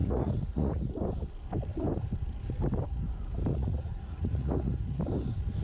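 Wind buffeting the microphone of a cyclist's action camera on a fast road-bike descent, a loud, uneven, gusty low rumble.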